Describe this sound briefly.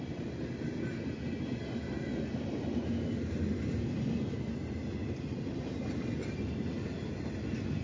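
A train rolling steadily past: a continuous rumble of wheels on rail, with a faint high wheel squeal coming and going.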